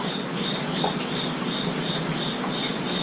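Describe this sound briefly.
Steady rainfall, an even hiss with scattered ticks of single drops. Over it, a high chirp repeats at an even pace without stopping.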